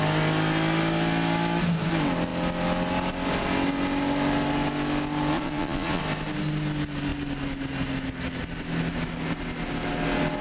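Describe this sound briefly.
BMW E36 M3 race car's straight-six engine running hard at high revs, heard from inside the cabin.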